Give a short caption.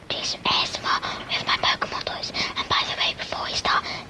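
A voice whispering close to the microphone in steady, word-like runs, with small sharp clicks between the words.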